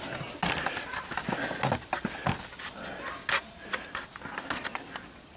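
Irregular sharp clicks and knocks of hand tools and metal parts being handled on a workbench, about five clear ones with smaller taps between.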